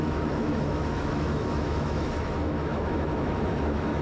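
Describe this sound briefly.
C-130J Super Hercules turboprop engines running steadily at close range: a loud, constant drone with a thin steady whine.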